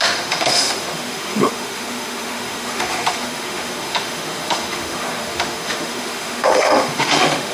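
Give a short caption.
Scattered metallic clicks and clinks of a wrench working on a Ford Model T connecting rod's cap nuts and of the cap being loosened in a vise.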